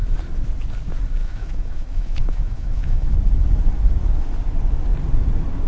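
A motor running inside the underground bunker: a low, steady rumble, with wind gusting on the microphone.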